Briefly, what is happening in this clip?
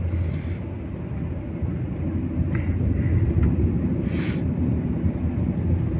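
Coach bus engine and road noise heard from inside the passenger cabin while cruising.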